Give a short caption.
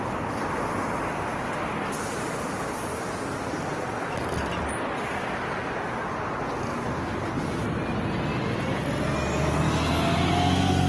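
Volgabus-5270.G2 city bus, running on liquefied natural gas, running steadily at a bus stop.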